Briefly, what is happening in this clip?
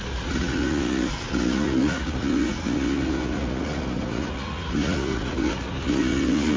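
Husqvarna TE 250i single-cylinder two-stroke enduro engine under way, revving up and down over and over as the throttle is opened and closed on a dirt trail.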